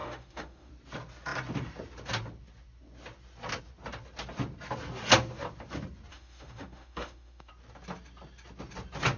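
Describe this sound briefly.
Irregular knocks, clicks and clatter of hand tools and metal parts being handled while working on a drag race car, over a steady low hum.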